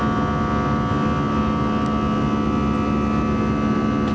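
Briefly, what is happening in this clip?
Jet airliner cabin noise during the climb after take-off: the engines' steady drone, a hum of several steady tones over an even rush of air.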